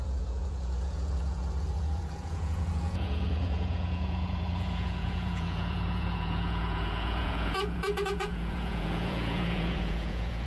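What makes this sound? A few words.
vehicles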